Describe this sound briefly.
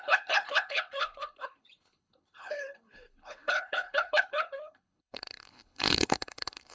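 Two men laughing hard in quick ha-ha-ha pulses, in two bouts.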